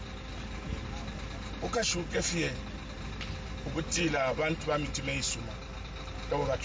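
Steady low rumble of road traffic and idling vehicles, with a man speaking in short phrases over it.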